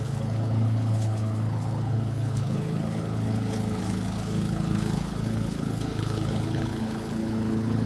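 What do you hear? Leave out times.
Lawnmower engine running steadily at an even speed.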